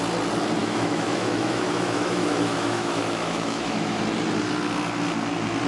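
A pack of dirt racing karts with single-cylinder four-stroke Briggs & Stratton Animal engines running at race speed. Several engines overlap in a steady hum.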